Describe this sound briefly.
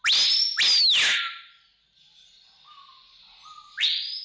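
Rose-collared piha singing.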